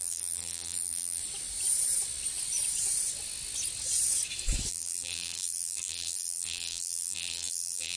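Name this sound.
bird chicks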